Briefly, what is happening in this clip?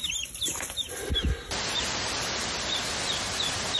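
Ducklings peeping: many short, high, falling peeps, with a few dull thumps and rustles from hands in the straw nest.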